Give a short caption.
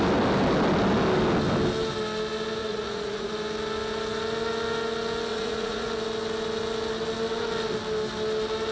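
Blade 200QX quadcopter's four brushless motors and propellers whining at a steady, even pitch, heard close up from the camera mounted on the craft.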